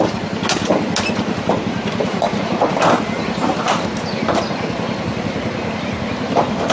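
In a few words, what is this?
miniature train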